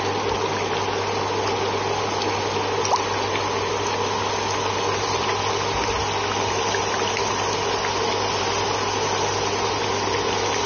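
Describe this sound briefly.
Spring rolls deep-frying in hot oil in a karahi: a steady sizzling and bubbling, with a few sharp taps.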